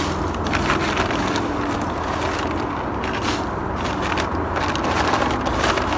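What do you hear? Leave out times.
People walking: irregular footsteps.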